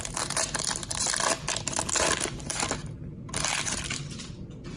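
Plastic wrapper of a trading-card pack being torn open and crinkled in the hands, with irregular crackling for about three seconds, then another short crinkle about a second later.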